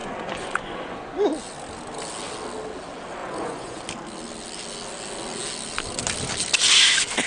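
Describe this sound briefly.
BMX bike riding on concrete skatepark ramps: tyres rolling with a string of knocks and clatters.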